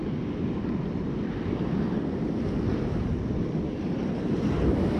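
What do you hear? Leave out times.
Rough sea surf washing and breaking around the shore, with wind buffeting the microphone.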